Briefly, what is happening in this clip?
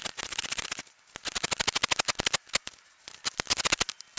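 Small hand plane shaving a red cedar board, stroke after stroke, each pass a hiss of steel cutting wood with short pauses between.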